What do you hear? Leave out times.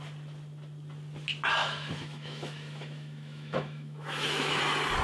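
A man breathing hard through his mouth from the burn of ghost-pepper noodles.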